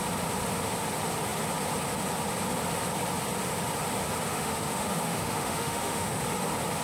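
Steady rush of river water flowing over rocks, an even noise with no breaks.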